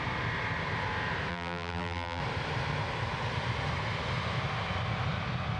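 Jet airliner engines at takeoff thrust during the takeoff roll: a steady, dense roar with faint whining tones that rise slowly.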